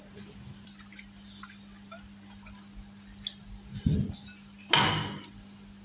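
Metal spatula stirring fish in a pot of coconut-milk gravy: scattered light clicks and taps, a soft low knock about three and a half seconds in and a louder stirring splash about a second later, over a steady low hum.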